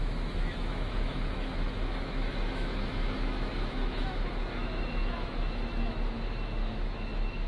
Taiwan High Speed Rail station, Taichung City - In the bus station
In the bus station
28 April 2015, 15:45